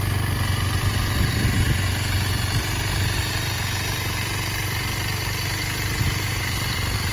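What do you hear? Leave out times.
Kawasaki KLX230S's air-cooled single-cylinder four-stroke engine idling steadily.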